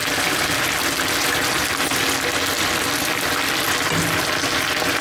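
Chicken broth with torn corn tortillas simmering in a steel stockpot on a gas stove: a steady, crackly bubbling hiss. A spoon stirs through it near the end, with a light knock about four seconds in and another just before the end.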